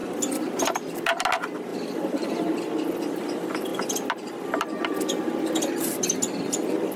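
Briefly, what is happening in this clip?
Wooden pieces and hand tools knocking and clicking on a wooden workbench as a small frame is fitted together and clamped.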